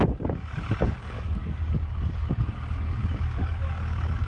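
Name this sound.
vehicle engine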